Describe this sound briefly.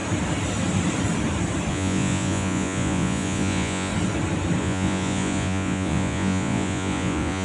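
Compressed-air paint spray gun hissing steadily as it lays a light, mist-like coat of metallic grey paint on a car body, over the constant rushing hum of the spray booth's air.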